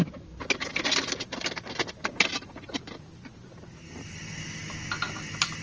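Metal clanks and clicks as the steel lid is set on a resin pressure pot and its clamps are worked. From about two-thirds of the way through comes a steady hiss of compressed air, with one sharp click of the air-line coupling near the end.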